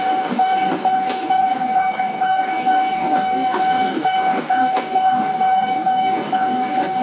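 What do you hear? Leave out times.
Train of passenger coaches passing fast over a level crossing: a dense rumble with wheels clattering over the rail joints. A steady high-pitched tone with overtones sounds throughout, from the level-crossing warning signal.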